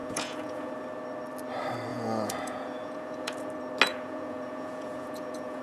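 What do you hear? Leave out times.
Steady hum of a heating furnace running, with several constant tones in it. Over it, a few sharp clicks of small metal connector parts being handled on the bench.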